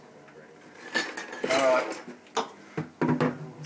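Several sharp clinks and knocks of bottles being handled and set down on a table. A man makes a short wordless vocal sound about two seconds in, louder than the clinks.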